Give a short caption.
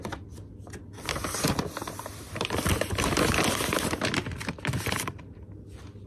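Paper envelope being handled.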